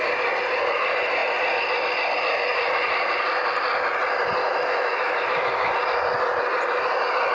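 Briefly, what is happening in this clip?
Garden-scale model locomotive running along its track: a steady whine from its electric motor and gears over an even hiss of running noise, holding constant throughout.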